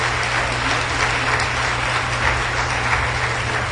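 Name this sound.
audience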